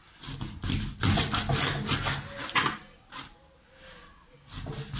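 A kitchen knife cutting through a fish's backbone on a plastic cutting board: a run of short, sharp crunching and scraping strokes, then a pause and a louder sharp sound near the end.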